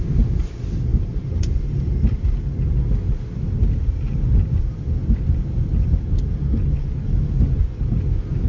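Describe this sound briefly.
Steady low rumble of a car driving, heard from inside the cabin: tyre and engine noise on a wet road.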